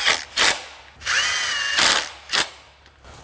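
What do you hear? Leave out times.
Cordless drill-driver running in about six short bursts, its motor whine rising and falling with each trigger pull, as it runs down the ignition coil bolts on an aluminium valve cover.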